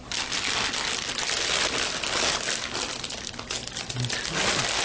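Clear plastic bag crinkling and crackling as hands pull at it to unwrap an action figure, starting just after the beginning and continuing throughout.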